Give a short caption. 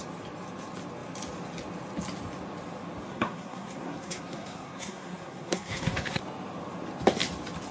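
Munchkin cats' paws thumping and scrambling on a carpeted floor as they leap and swat at a cat teaser: scattered taps and knocks.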